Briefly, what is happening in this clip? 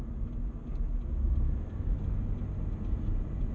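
Car engine and road noise heard from inside the cabin while driving: a steady low rumble.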